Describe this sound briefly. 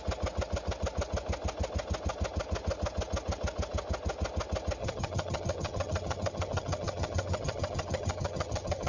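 1981 Yamaha XV750 Virago's air-cooled V-twin idling on one cylinder, the other spark plug pulled, with a steady, even beat. Its carburetor's idle air-fuel mixture screw is being set to cure popping on deceleration.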